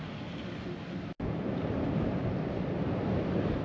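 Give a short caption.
Steady rushing wind noise on the microphone.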